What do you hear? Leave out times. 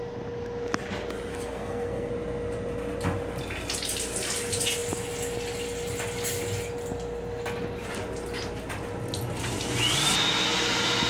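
Inside the restroom of an M7 electric railcar: a steady hum with a low rumble, broken by a few knocks and rattles.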